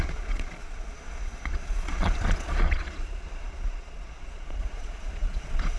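Whitewater rapids churning and splashing right around the camera as a raft flips, with a deep rumble of water against the microphone. A few sharp splashes stand out about two and a half seconds in.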